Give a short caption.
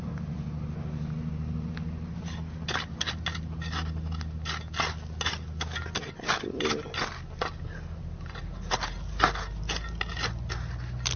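A steady low hum.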